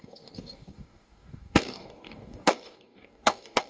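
Four gunshots over about two seconds, the first three roughly a second apart and the last two in quick succession, each a sharp crack with a short echo.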